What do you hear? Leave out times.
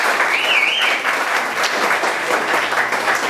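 A roomful of people clapping steadily.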